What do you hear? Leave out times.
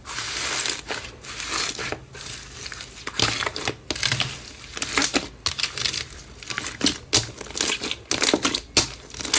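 Crunchy iceberg slime crackling and crunching as fingers press through and break its dried crust, a dense run of crisp crackles.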